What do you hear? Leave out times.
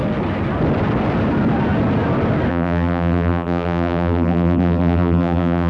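Battle sound on an old film soundtrack: a continuous low rumble of explosions.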